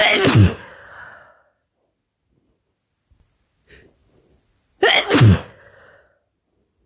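A person sneezing twice from a head cold, two loud sneezes about five seconds apart, each coming after a faint quick breath in.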